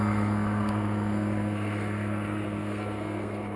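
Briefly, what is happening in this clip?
A motor vehicle passing at highway speed.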